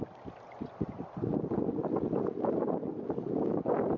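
Wind buffeting the microphone in gusts, a low rumbling flutter that grows louder about one and a half seconds in.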